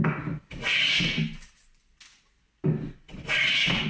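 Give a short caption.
Wooden-bodied hand plane rubbing and scraping against a wooden workbench.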